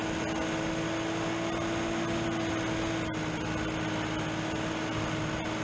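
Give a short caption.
New Holland TN70 tractor's diesel engine running steadily under load while driving a drum mower through standing hay, with a steady whine over the engine noise.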